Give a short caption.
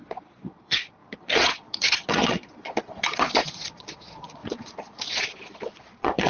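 Plastic shrink-wrap and a cardboard trading-card box being slit with a utility knife and torn open, in irregular sharp crinkles, crackles and rustles.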